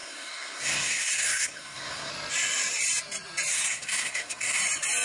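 Onyx marble being ground against a spinning abrasive disc on a motor spindle, a gritty scraping hiss. It comes in bouts of about a second, with short lulls between them.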